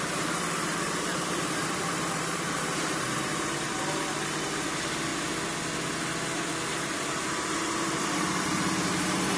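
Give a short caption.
Double-stage vacuum transformer oil purifier running: its electric motors and vacuum pumps give a steady hum over a hiss.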